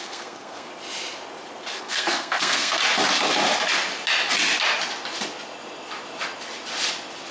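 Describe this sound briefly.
German shepherd playing with a hollow tube toy on a vinyl floor: rapid clattering knocks and scrapes of the tube being pushed, batted and dropped, mixed with the dog's scrabbling feet. The clatter comes in busy spells.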